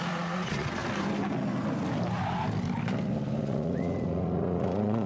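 Subaru Impreza GT Turbo rally car's turbocharged flat-four engine at stage pace as the car passes close by. The engine note drops about half a second in as the driver lifts, then climbs steadily as the car accelerates away. The sound breaks off sharply near the end.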